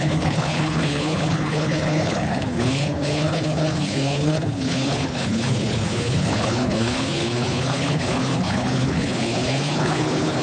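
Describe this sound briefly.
Several demolition-derby trucks and vans revving their engines at once, the engine pitches rising and falling over one another as the vehicles accelerate and back off, with a few knocks of impacts.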